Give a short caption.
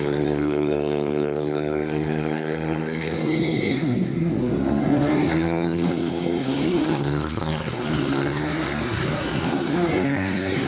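A pack of underbone racing motorcycles, small single-cylinder engines, revving hard as they pass. Several engine notes overlap, each climbing in pitch and dropping back again and again as the riders shift and brake for the bends.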